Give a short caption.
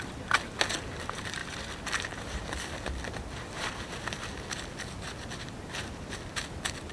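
Dry pine needles crackling and rustling as hands push them aside and a small stick scrapes in the soil around a sapling.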